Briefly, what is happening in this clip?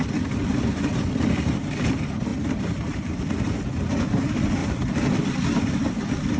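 Steady low rumble of wind buffeting the microphone on a moving husky-drawn sled.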